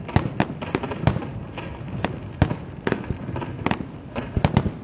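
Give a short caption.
Star mine fireworks barrage: aerial shells fired in rapid succession.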